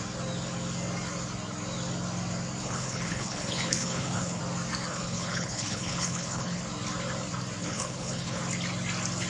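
Water splashing and trickling as a hand scoops it from a plastic tub and pours it over a baby monkey, in small uneven splashes with one sharper splash about three and a half seconds in, over a steady low hum.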